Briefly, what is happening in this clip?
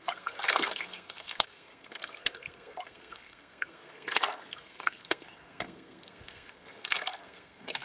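Water sloshing and splashing in a metal basin as raw chicken drumsticks are rubbed and washed by hand, in irregular splashes and trickles.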